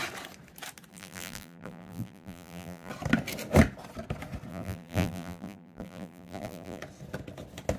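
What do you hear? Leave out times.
A cardboard card box being handled and foil-wrapped trading card packs being pulled out of it, crinkling and rustling in irregular bursts with a few small knocks.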